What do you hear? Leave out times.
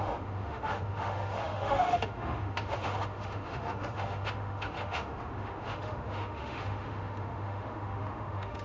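Spatula and hands working a thin omelette in a nonstick frying pan, folding the egg over a mound of fried rice: scattered light clicks and scrapes on the pan, with a steady low hum underneath.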